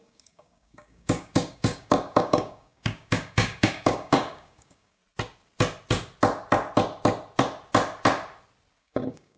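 A flat wooden block strikes thin kumiko wood strips to seat them flush in the coaster frame: three runs of quick, light wooden taps, about six a second, with short pauses and a last single tap near the end.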